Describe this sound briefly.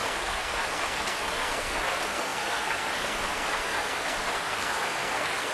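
Steady rain falling.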